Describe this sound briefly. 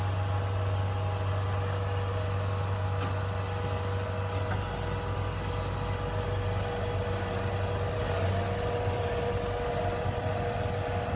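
Kubota DC-70 combine harvester's diesel engine running steadily with a steady whine over its hum.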